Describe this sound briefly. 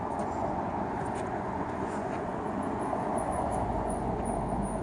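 A road vehicle passing by.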